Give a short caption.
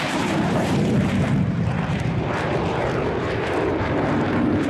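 A USAF Thunderbirds F-16 Fighting Falcon jet passing low, loud jet engine noise.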